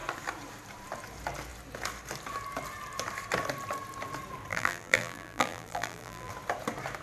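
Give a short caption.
Thick semolina cake batter being stirred by hand in a bowl, the utensil scraping and clicking irregularly against the bowl's sides.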